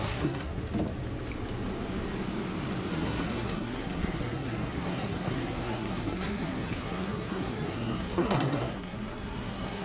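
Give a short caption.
Steady loud machinery noise of a commercial kitchen, with a low hum and a few short knocks and clanks.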